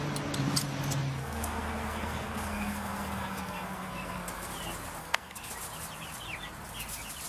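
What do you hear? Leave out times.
Brahma chickens: chicks peeping in many short, high, falling cheeps, with the hen clucking.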